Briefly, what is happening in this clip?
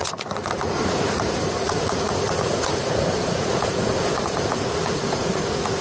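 Sharp, irregular clicks and crackles of a cat biting and clawing at a coarse fibre toy.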